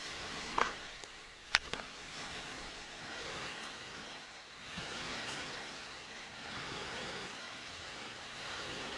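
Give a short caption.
Waves washing on a beach.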